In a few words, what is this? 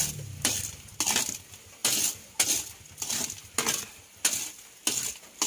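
wok stirring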